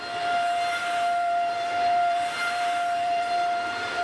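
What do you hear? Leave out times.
Alfawise SV-829 700 W handheld vacuum cleaner running as its floor brush is pushed over carpet: a steady, loud high-pitched motor whine.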